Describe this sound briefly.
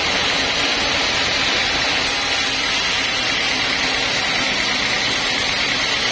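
Homemade band sawmill ripping through an old teak beam: the band blade cutting steadily through the wood over the running machine, an even, unbroken sawing noise.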